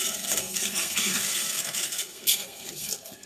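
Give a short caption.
Water and air rushing out of the vent on a Worcester Bosch boiler's main heat exchanger, through a hose into a sink, as the refilled heat exchanger is bled of trapped air. The rush is steady.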